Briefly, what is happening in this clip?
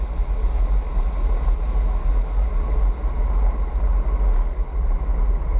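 Steady low rumble of riding through a road tunnel, picked up by a handlebar-mounted camera.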